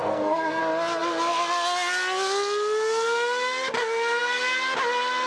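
Formula 1 car engine at high revs, its note rising steadily as the car accelerates, with three short cracks about a second apart near the end.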